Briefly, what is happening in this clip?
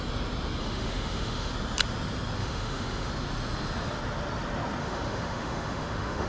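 Steady low rumble of outdoor background noise.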